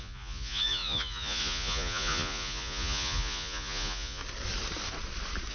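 Footsteps and rustling through tall grass and brush, with a short falling bird call about a second in.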